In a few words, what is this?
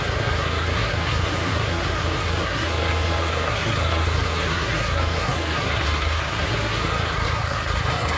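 excavator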